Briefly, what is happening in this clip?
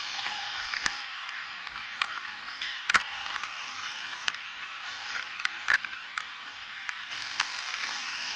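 Fingers handling a tiny FPV quadcopter's onboard camera close to its microphone: scattered clicks and rubs over a steady hiss.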